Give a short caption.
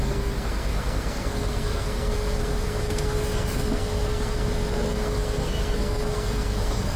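Scania R450 truck's diesel engine running at low revs as the truck manoeuvres slowly, heard from inside the cab.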